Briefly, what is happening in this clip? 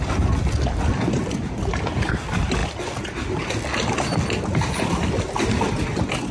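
Marina ambience: wind rumbling on the microphone over water lapping at the hulls and pontoon, with scattered small knocks and clicks.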